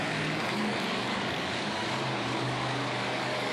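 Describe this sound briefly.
Monster truck engine revving hard and very loud inside a large indoor arena, its pitch rising and falling as the driver works the throttle.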